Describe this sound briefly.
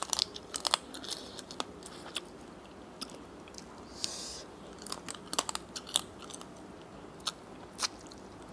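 Close-up eating sounds of a spicy Thai seafood salad with raw shrimp and blue crab: biting and chewing, with many sharp clicks and short crunches scattered irregularly throughout.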